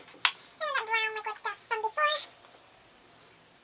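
A house cat meowing: a run of several high, drawn-out meows with bending pitch in the first two and a half seconds, just after a sharp click.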